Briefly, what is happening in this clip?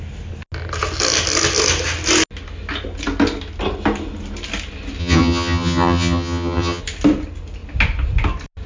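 Bathroom cleaning sounds in quick succession: a cloth wiping a sink basin, scrubbing and rubbing on porcelain, and handling knocks.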